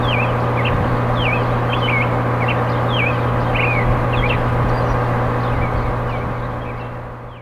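A songbird calling in short, sharp chirps, about two a second, over a steady low hum; everything fades out near the end.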